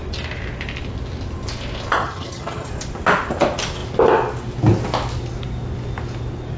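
A ping pong ball clattering and bouncing across a hard vinyl tile floor as a kitten bats at it and chases it. It makes an irregular run of light clicks and taps, a few of them sharp, over about four seconds.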